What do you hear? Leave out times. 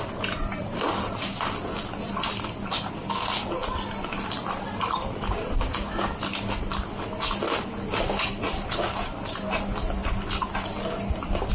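Eating by hand from metal plates: fingers mixing rice and curry, chewing, and small clicks and taps on the plates.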